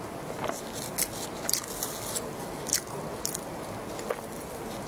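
Crisp crust of a cream-filled choux bun crackling in sharp irregular snaps as it is squeezed and torn open by hand, with soft squishing from the green cream filling.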